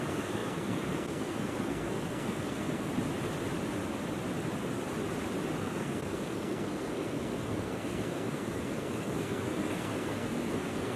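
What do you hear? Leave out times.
White-water river rapids rushing over rocks: a loud, steady, unbroken rush of water.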